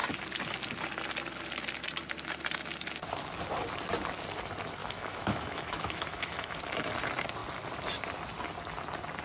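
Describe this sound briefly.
Soy-and-sake braising liquid bubbling hard around sea bream head and bones in a pan, a steady crackling sizzle of popping bubbles. A few sharper clinks come from a metal ladle skimming off fat and scum.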